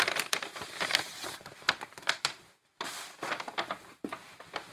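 Kraft paper shopping bag rustling and crinkling as it is handled, in dense crackles with sharp ticks, breaking off for a moment about halfway through.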